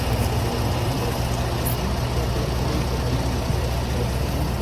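Vehicle engine idling, a steady low hum.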